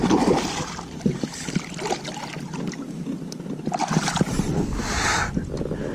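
A hooked bass splashing at the surface against the side of a fishing boat as it is landed by hand, with water sloshing and a few small knocks. The splashing comes twice, just after the start and again about four seconds in.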